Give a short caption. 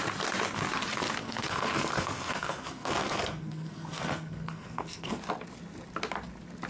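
Bubble-lined plastic mailer envelope crinkling as it is handled and opened by hand.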